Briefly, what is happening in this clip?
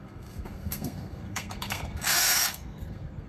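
Light metal clicks and taps of tools working on the cylinder head of a VW 1600cc dual-port engine.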